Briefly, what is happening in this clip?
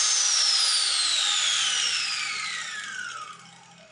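Angle grinder run with no load.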